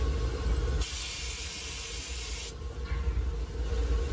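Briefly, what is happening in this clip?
Steam locomotive running, heard from inside its cab.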